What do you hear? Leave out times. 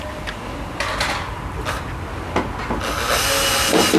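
Scattered sharp knocks and clicks.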